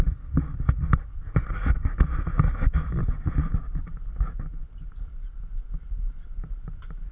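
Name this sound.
footsteps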